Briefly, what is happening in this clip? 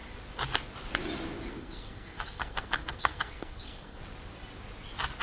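Felting needle stabbing repeatedly through wool into a foam felting pad, stabbing a strand into place. It comes as faint short runs of quick, soft ticks with pauses between.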